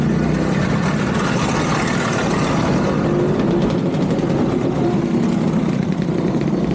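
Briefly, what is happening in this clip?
Classic two-stroke scooter engines running while riding in a group.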